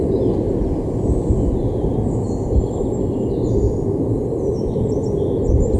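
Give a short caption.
Airbus A330 airliner at cruise altitude, its jet engines a steady low rumble from high overhead.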